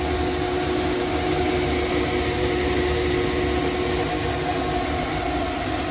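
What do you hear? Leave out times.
Steady hum and hiss of a wok stir-fry of green beans and meatball slices cooking on the stove, with a constant low drone underneath.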